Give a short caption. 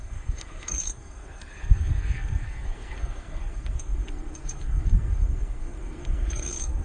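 Fishing reel worked while fighting a hooked trout on a bent rod, giving a few short mechanical bursts of reel noise over a low, steady rumble.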